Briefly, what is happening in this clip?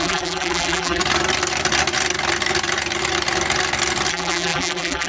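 Tracked excavator's diesel engine running steadily under load while its boom hoists a truck stuck nose-down in a mud pit.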